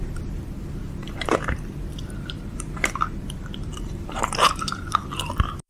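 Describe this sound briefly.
Close-miked mouth sounds of biting and chewing a hard, crunchy snack.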